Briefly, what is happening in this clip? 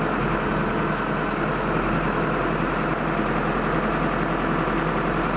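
Valmet 6400 tractor's diesel engine running steadily while it drives the Botex crane.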